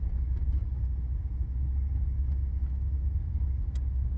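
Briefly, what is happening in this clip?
Steady low road rumble inside a moving car's cabin, engine and tyre noise, with a few light clicks now and then.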